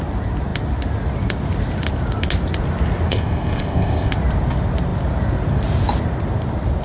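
Small wood fire of sticks and kindling crackling in a metal kettle grill, with scattered sharp pops, the loudest about two and a half seconds in, over a low steady background rumble.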